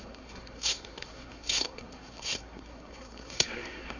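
A 2022 Topps Rip trading card being torn open along its perforated edge: about four short rips of card stock, roughly one a second, then a single sharp tap near the end.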